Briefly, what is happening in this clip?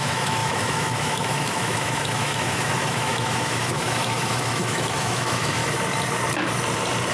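Tilt-head stand mixer running at a steady speed, beating cookie dough until it holds together.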